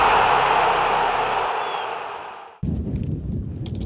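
Static-like hiss from a logo intro's glitch effect, fading out over nearly three seconds. It then cuts suddenly to outdoor ambience with a low rumble.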